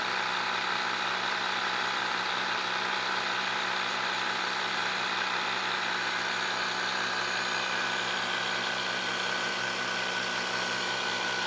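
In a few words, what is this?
electric motor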